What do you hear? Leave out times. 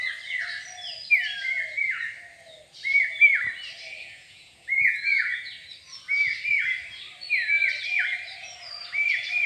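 Many small birds chirping in a dense chorus: a constant run of short chirps that slide down in pitch, over a lower, steady chatter.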